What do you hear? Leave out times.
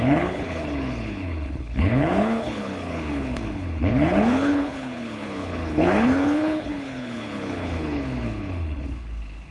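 BMW F30 335i's turbocharged 3.0-litre inline-six, breathing through an aftermarket Fi valved exhaust, blipped from idle while stationary. Each rev rises and falls back quickly: four blips, a pause at idle, two blips, two more, a longer idle.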